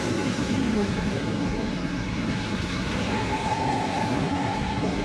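Passenger coaches of an intercity train rolling past: a steady rumble and rattle of wheels on the rails, with a steady high squeal for about two seconds from about three seconds in.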